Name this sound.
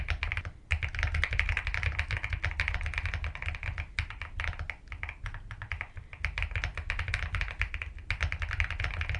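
mechanical keyboard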